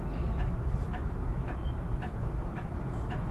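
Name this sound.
ticking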